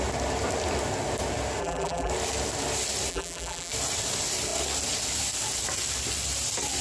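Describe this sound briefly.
Sliced onions frying in oil in a kadai, sizzling, while a wooden spatula stirs and scrapes the masala with scattered light knocks. Chilli and turmeric powder are being fried into the onion base (the kasha stage).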